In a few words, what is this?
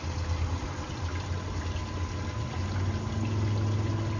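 trolling motor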